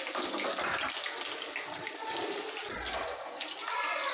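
Egg-coated chicken drumsticks deep-frying in hot oil in a pan: a steady bubbling hiss full of small crackles, a little louder about a second in.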